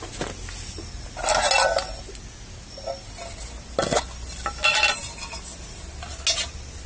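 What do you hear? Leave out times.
A small metal char tin being handled and its lid worked open.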